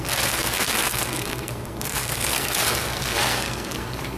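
Packaging wrap crinkling and rustling as a new racing seat is unwrapped by hand, in two long bouts, the second fading near the end.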